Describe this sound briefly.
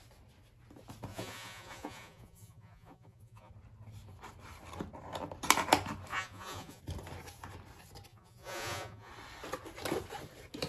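Hands unboxing a plastic-wrapped cup and saucer from a paperboard box: crinkling and rustling of the plastic wrap and the box flaps, with scattered sharp taps and knocks as the pieces are handled and set down.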